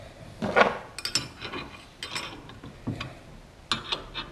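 Light metal clicks and knocks, about eight of them spread irregularly, as the clamp die is set into a rotary draw mandrel tube bender.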